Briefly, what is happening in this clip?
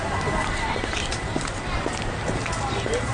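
Outdoor location sound: a steady background hiss with scattered light clicks and faint, indistinct voices.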